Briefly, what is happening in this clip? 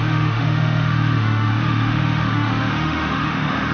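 2011 Triumph Speed Triple 1050's inline three-cylinder engine idling steadily through an aftermarket dual exhaust.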